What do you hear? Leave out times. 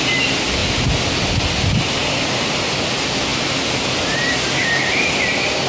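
Steady outdoor background noise in an open meadow.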